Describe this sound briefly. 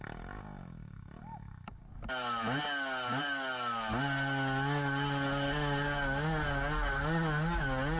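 Enduro dirt bike engine revving hard and unevenly under load on a steep hill climb, its pitch rising and falling with the throttle.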